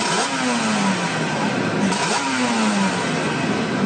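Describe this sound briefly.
Yamaha two-stroke racing motorcycle engine blipped on the throttle while standing.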